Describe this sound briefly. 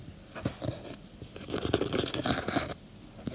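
Fingers crinkling and pressing a plastic bag taped to a cardboard board, and scratching and tapping over the cardboard: irregular crackles, scrapes and small clicks.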